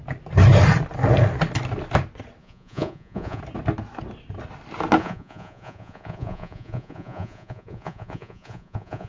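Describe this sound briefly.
Cereal-box cardboard being handled and cut on a sliding paper trimmer.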